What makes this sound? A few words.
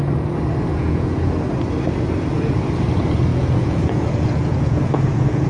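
fireworks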